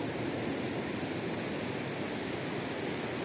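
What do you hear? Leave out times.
Ocean surf breaking on a sandy beach.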